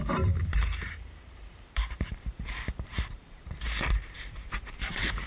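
Handling noise picked up by a GoPro mounted on a quadcopter as it is lifted and moved about: irregular bumps, scrapes and knocks over a low rumble of wind buffeting the microphone. The quadcopter's motors are not running.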